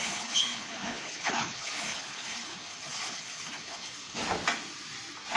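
Steady hiss with a short squeak about half a second in, then a few irregular scraping strokes, one about one and a half seconds in and three more near the end, from a tool being worked inside a wood-fired bread oven.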